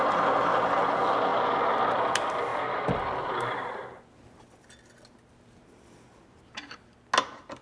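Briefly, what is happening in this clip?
Drill press running.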